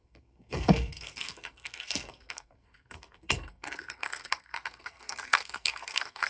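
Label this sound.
handled objects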